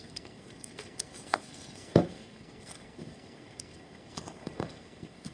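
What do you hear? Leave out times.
Carving knife slicing into basswood by hand: faint, scattered short scrapes and small clicks as chips are cut.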